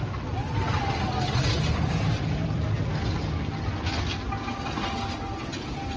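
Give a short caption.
Spinning roller coaster cars rolling along a steel track with a steady low rumble, with people's voices around.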